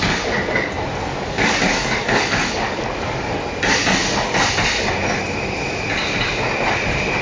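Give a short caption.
JR East E235 series electric train departing, its wheels clattering over the rail joints in repeated runs as the cars pass.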